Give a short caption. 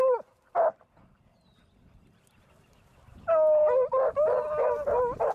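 Beagles baying on a rabbit's scent line.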